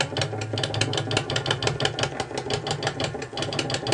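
Electric oil-feed pump running, making a rapid, even ticking over a low hum as it pumps waste oil into the stove.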